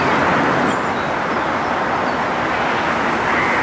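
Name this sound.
ambience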